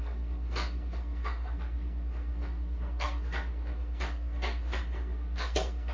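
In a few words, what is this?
hum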